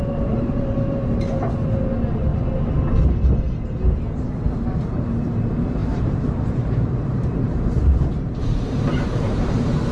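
Subway train running, heard from inside the carriage: a steady low rumble with a faint steady whine and a few sharp clicks.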